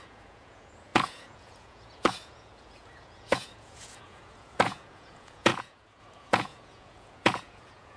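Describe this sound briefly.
Fist strikes on a portable wooden makiwara striking board strapped to a tree.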